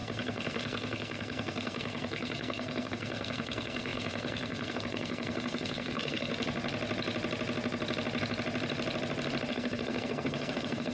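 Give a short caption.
Mamod SE1A toy steam engine running, its oscillating cylinder giving a rapid, even stream of chuffs too fast to count.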